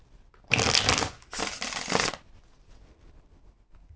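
A deck of tarot cards being shuffled by hand: two bursts of shuffling, each just over half a second long, the first about a second in, followed by faint handling of the cards.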